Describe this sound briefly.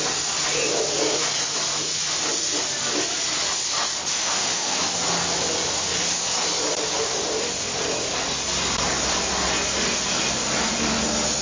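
Compressed-air paint spray gun hissing steadily as it sprays black paint onto a vehicle frame.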